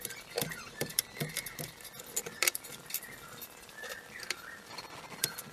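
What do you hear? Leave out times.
Irregular light clicks and taps of small 3D-printed plastic parts being handled on the printer bed, and of a hobby knife trimming the stringing off them.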